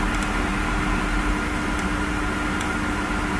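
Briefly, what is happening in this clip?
A steady mechanical hum with a few held tones in it, unchanging throughout.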